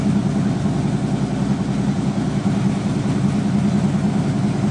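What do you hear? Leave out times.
Harley-Davidson Road King's V-twin engine idling steadily with a low, fast-pulsing rumble, running so the alternator can be tested.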